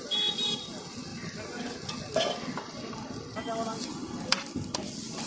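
Chole kulcha frying with a steady sizzle on a flat metal griddle (tawa), with scrapes and clinks as a metal spatula and a pizza-cutter wheel work against the griddle surface.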